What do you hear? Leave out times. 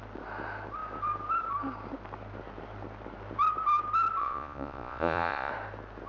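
A high, wavering whistled tune in three short phrases, each ending in a little trill, over a steady low electrical hum from the old film soundtrack.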